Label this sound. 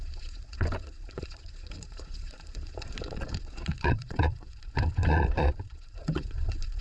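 water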